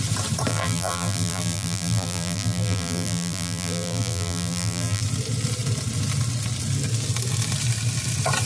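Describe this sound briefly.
Diced onion and green capsicum sizzling in hot oil in a steel kadhai, with a metal spatula clacking and scraping against the pan as they are stir-fried.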